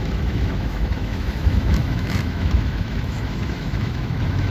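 Steady rain with a low rumble of road traffic under it, and one brief sharp sound a little over two seconds in.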